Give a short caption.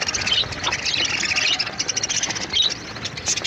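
A flock of budgerigars chattering in a crowded cage: a dense, continuous mix of short, overlapping chirps and squawks.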